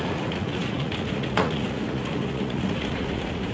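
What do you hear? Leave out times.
Steady rain falling on the glass roof and windows of a conservatory.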